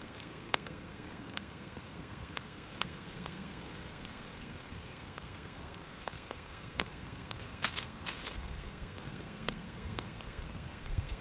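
Wood fire crackling: scattered sharp pops over a faint steady hiss, with a cluster of louder pops about seven and a half seconds in.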